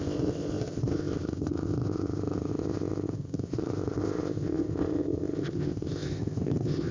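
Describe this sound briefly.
Small pit bike engine running right under the handlebars.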